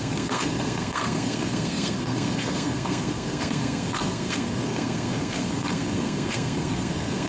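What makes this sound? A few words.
touchscreen tap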